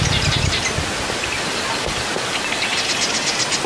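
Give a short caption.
Marsh birds calling: rapid pulsed trills and short chirps and whistles.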